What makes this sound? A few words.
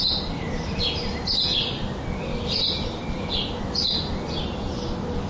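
bird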